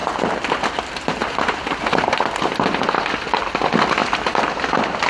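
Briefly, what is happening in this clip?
Large industrial building fire crackling, with dense, irregular sharp pops and snaps.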